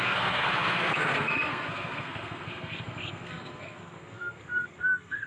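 A passing vehicle, its noise swelling and fading over the first two seconds. About four and a half seconds in, quail chicks begin peeping: a steady run of short, slightly rising peeps, about three a second.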